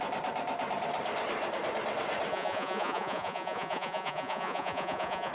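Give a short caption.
Goliath roller coaster train climbing its chain lift hill.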